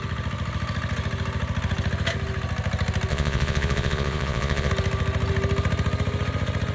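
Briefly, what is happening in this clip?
Kubota RT140 single-cylinder diesel on a two-wheel walking tractor, running steadily with a fast even chug while it pulls a plough through dry soil.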